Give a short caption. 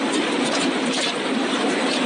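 Tortilla-chip production line running: a steady mechanical hum from the conveyors and machinery, with constant small clicks and rattles of chips moving along the conveyors and chutes.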